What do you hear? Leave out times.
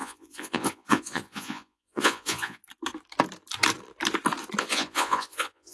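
Clear plastic blister tray crinkling and crackling in irregular bursts as an action figure and its accessories are worked loose from it.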